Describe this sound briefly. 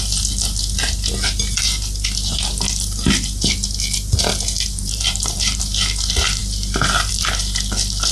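A wooden spoon stirring thick, sticky muffin batter in a glass bowl: faint, irregular scraping and squelching.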